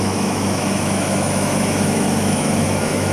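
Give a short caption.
Reciprocating refrigeration compressor of a York Millennium chiller running.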